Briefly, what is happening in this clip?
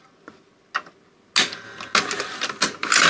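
A string of irregular sharp mechanical clicks and clunks from a top-loading VHS VCR's tape mechanism and cassette basket as it is worked by hand and the tape comes out.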